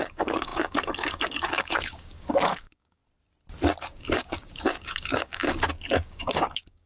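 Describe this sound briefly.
A person chewing and crunching mouthfuls of spicy noodles and kimchi, with wet, clicky mouth sounds. The sequence comes in several stretches broken by brief silent gaps.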